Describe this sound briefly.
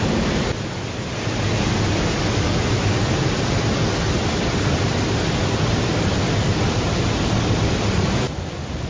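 A waterfall splashing into a shallow rocky pool: a loud, steady rush of falling water.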